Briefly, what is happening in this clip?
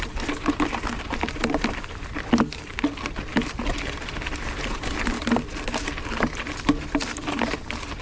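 Mountain bike ridden through low dry shrubs on rocky ground: brush crackling and scraping against the wheels and frame, with a steady clatter of small knocks from the bike over the rocks and a low rumble underneath.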